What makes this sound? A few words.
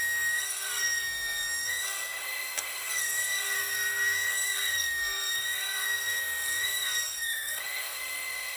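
router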